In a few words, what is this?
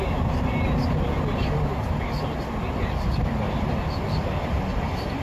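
wind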